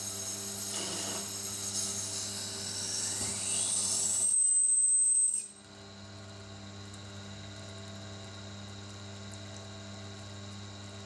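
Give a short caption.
Tormek T7 wet grinder's motor humming steadily as a steel knife blade is ground on its stone wheel, set to 1000 grit.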